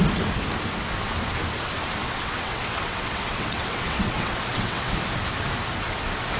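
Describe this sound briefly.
Steady rain ambience.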